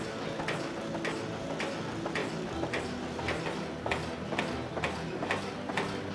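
Cardboard box folding machine running, feeding die-cut corrugated blanks: a regular clatter of about two clicks a second over a steady mechanical hum.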